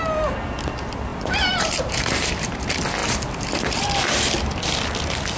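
Stray cat giving two drawn-out, yowling meows in a territorial standoff with a rival cat, the first falling in pitch and the second wavering. Scuffing and knocking noises follow, with one sharp knock about four seconds in.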